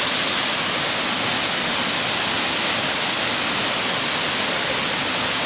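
Kintampo Waterfalls: water pouring down its rock tiers in a steady, hissing rush of falling water.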